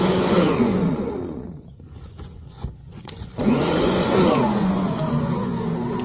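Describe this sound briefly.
Royal micro-cut paper shredder running as cardboard and paper packaging is fed through it, its motor buzzing with a pitch that swells and falls several times as pieces pass through the cutters, with sharp crackles of cardboard being cut.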